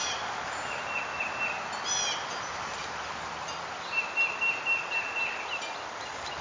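Wild birds singing: short chirping phrases, then just past the middle a longer trill of quick repeated notes on one pitch, over a steady outdoor hiss.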